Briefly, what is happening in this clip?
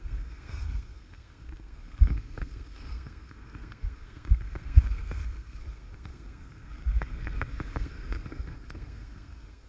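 Skis sliding and scraping over packed snow during a downhill run, with low rumbling wind and bumps on the camera microphone.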